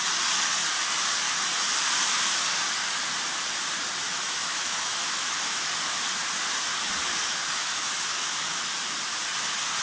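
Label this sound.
rain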